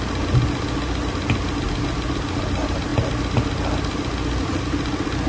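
Steady low background hum with a low rumble under it, and a few faint light taps.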